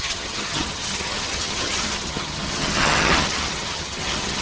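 Dry acorn husks rustling as they are shaken and poured out of a cloth sheet onto a pile, loudest about three seconds in.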